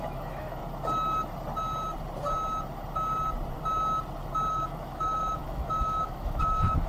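Truck's reversing alarm beeping, one steady pitch about three beeps every two seconds, starting a little over half a second in, over the low rumble of the truck's engine running.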